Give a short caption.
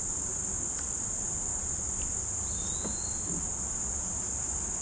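Steady high-pitched drone of insects, with a low rumble underneath.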